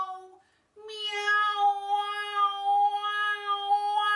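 A woman's singing voice in a cat-imitation vocal warm-up. A first tone fades out just after the start. About a second in she begins a long note and holds it at one steady pitch, with the vowel shifting slightly.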